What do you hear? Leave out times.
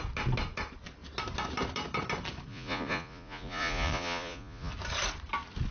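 Bricklayer's steel trowel scraping and clinking on mortar and bricks, in a run of short scrapes and rapid rattling taps.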